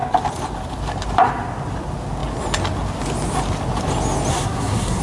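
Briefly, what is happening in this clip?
Hydraulic oil running from the opened drain of a filter housing into a plastic container, a steady hiss that slowly grows louder.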